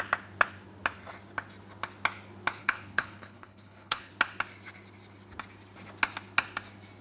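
Chalk tapping and scratching on a chalkboard as words are written: a quick, irregular run of sharp taps, several a second.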